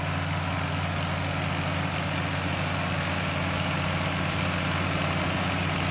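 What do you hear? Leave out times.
A tractor's diesel engine running steadily, pulling a New Idea 2-row pull-type corn picker, with the picker's gathering and husking machinery working through the corn as it harvests ear corn.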